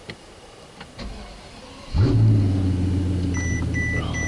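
The 2007 Mercedes-Benz CL600's twin-turbo V12 is started with the push button. The starter turns over, the engine catches about two seconds in with a short loud flare, then settles into a steady idle. Near the end the car's chime starts beeping, about two and a half beeps a second.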